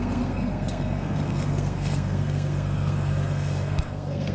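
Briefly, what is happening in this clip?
Diesel engine of an LS compact tractor running steadily, close by, as the tractor works its front-loader grapple on logs.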